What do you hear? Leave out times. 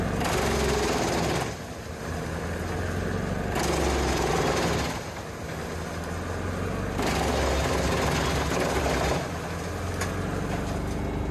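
Tractor-driven Junkkari HJ500 wood chipper running steadily.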